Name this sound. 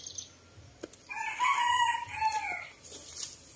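rooster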